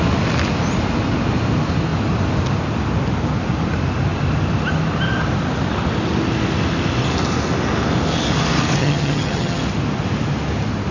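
Street traffic noise: a steady hum of cars going by, swelling a little as a vehicle passes about eight to nine seconds in.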